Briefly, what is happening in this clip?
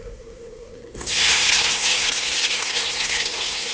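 Sweet potato sticks dropped into hot cooking oil in a wok.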